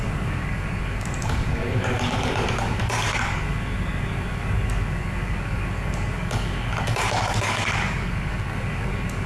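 Computer keyboard typing in several short bursts of keystrokes as code is edited, over a steady low background hum.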